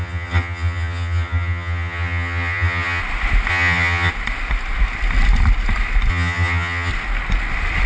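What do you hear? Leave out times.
Downhill mountain bike ride down a dirt track, picked up by a helmet-mounted GoPro HD: a constant wind and ride rumble with tyre noise on the loose dirt, broken by scattered sharp rattles from the bike over bumps.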